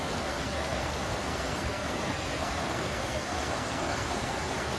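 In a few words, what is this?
waterfall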